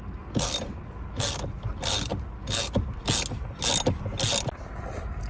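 Hand ratchet wrench clicking in about seven short back-strokes, a little over half a second apart, as it unscrews the steering wheel centre bolt.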